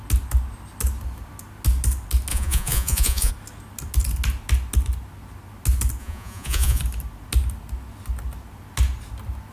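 Typing on a computer keyboard: rapid key clicks in short bursts with brief pauses between them.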